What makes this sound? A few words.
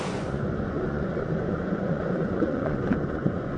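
stream water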